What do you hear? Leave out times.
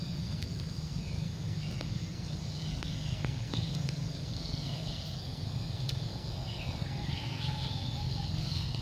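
Outdoor ambience.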